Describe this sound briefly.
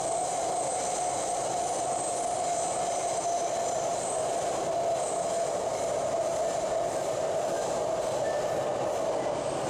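Steady running noise inside an MTR C-Train metro car travelling at speed, with a constant hum throughout.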